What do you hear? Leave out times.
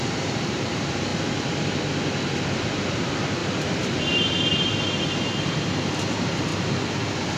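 Steady rushing background noise of a large factory hall, the kind of broad hiss that ventilation and plant machinery make.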